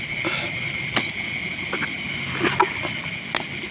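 Four or five sharp knocks or clicks, about a second apart, the loudest a little before three seconds in, over a steady high-pitched chorus of night insects.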